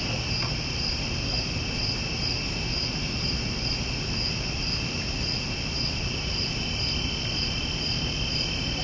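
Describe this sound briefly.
Night chorus of crickets and other insects: a steady, evenly pulsing high trill.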